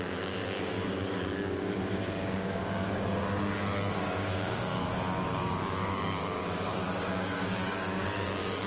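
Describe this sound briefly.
Open-piped underbone racing motorcycles, Suzuki Raiders and Yamaha Snipers, racing on the circuit, their engines revving loud and high. Several engine notes overlap, rising and falling in pitch as the bikes pass.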